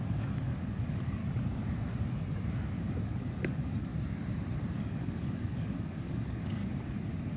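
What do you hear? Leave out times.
Wind buffeting the microphone: a steady, irregular low rumble.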